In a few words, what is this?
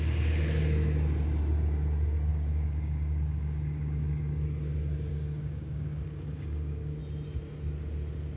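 train engine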